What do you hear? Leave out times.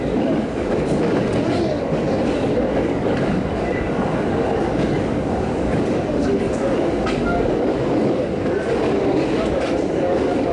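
Rinkai Line 70-000 series electric train running at speed, heard from inside the car: a steady rumble of wheels on rails with a wavering motor hum and a few clicks from rail joints.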